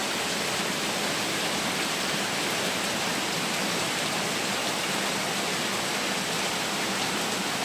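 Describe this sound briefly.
Heavy rain and floodwater rushing over concrete.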